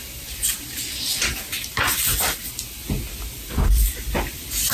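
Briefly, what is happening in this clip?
Irregular hand-handling noises: vinyl pieces and double-stick tape rustling and crinkling as they are fitted, peeled and pressed by hand.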